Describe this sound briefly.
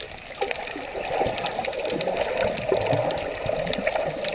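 Muffled water sounds picked up by a camera held underwater: swishing and bubbling with irregular louder surges.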